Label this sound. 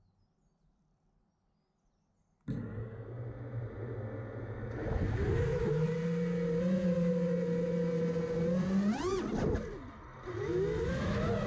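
drone motors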